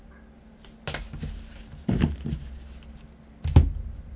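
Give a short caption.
Hard plastic trading-card cases clacking as they are handled and set down on a stack: about eight sharp clicks at uneven intervals, the last one the loudest.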